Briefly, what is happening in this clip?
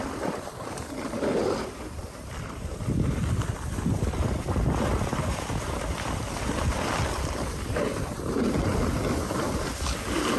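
Wind rushing over the microphone of a camera carried by a snowboarder riding downhill, mixed with the scrape of the board on packed snow, swelling and fading as the rider turns.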